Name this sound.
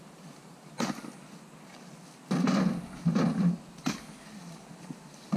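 axe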